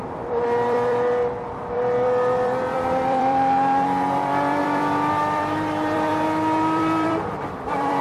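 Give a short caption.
Porsche race car engine at full throttle, heard on board. Its pitch climbs as the car accelerates.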